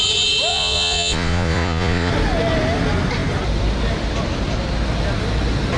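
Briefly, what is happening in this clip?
Busy street sound: traffic running with many people talking in the background.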